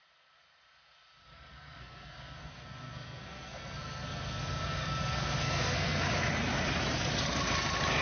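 Pair of English Electric Class 20 'chopper' diesel locomotives approaching and passing close, their eight-cylinder engines' low pulsing sound rising suddenly about one and a half seconds in and growing steadily louder, with rail and wheel noise as they come level.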